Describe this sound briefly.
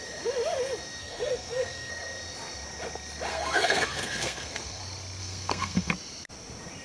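Electric RC rock crawler driven in short throttle bursts, its motor whine rising and falling.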